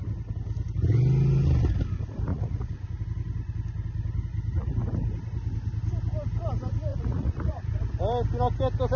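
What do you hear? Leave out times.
Adventure motorcycle engine running at idle, with several short rev blips that rise and fall in pitch as the rider works the bike through thick brush. The bike is stuck on a trail too narrow to turn around on.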